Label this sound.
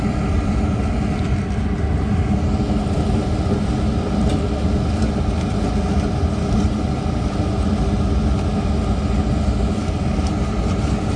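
rumble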